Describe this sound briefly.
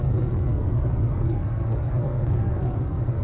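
Steady low outdoor rumble, even and unbroken, with most of its weight deep in the bass.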